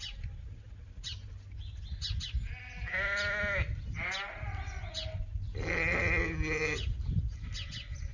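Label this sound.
sheep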